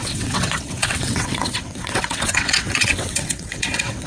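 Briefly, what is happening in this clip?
Cats eating.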